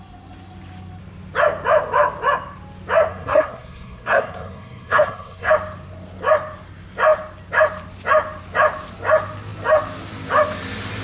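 A dog barking repeatedly off-screen: a quick run of four sharp barks about two seconds in, then single barks roughly one to two a second. A thin, steady high-pitched whine runs behind until near the end.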